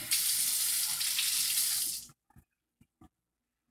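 Kitchen tap running for about two seconds, then shut off, followed by a few light clicks and knocks.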